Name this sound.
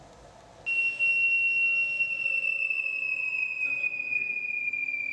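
tone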